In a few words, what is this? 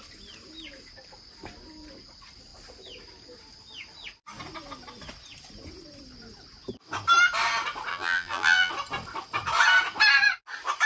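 chicken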